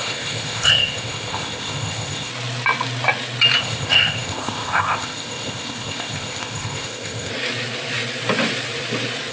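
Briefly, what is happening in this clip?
Chopped chilies, garlic and ginger sizzling in oil in a nonstick frying pan, stirred often with a wooden spatula to keep them from scorching.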